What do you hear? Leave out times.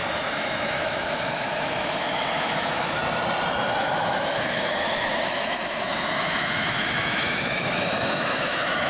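Go-kart powered by twin model jet engines (small gas turbines) making a fast pass: a high turbine whine with a rushing noise grows louder as it approaches.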